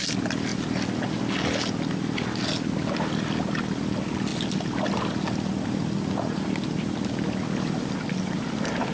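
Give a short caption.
Swamp buffalo feeding in shallow water.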